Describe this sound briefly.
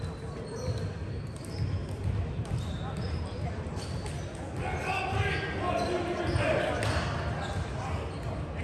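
Indistinct voices and shouts of players echoing in a large gym.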